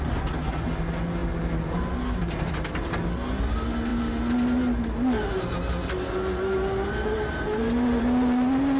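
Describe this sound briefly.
Rear-wheel-drive Peugeot 306 rally car heard from inside the cabin, its engine revving hard and climbing through the gears.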